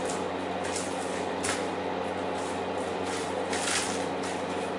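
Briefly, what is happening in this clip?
Persian kitten pawing and scratching at its toys and the wooden floor: irregular short scratchy rustles, dozens of them, over a steady background hum.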